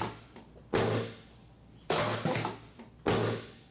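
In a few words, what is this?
drop table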